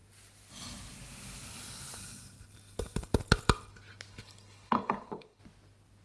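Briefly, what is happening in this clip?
Granulated sugar poured into a saucepan of water.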